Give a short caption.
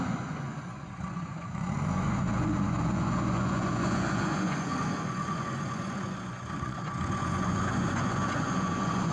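JCB 3DX Super backhoe loader's diesel engine working under load as the front bucket pushes soil.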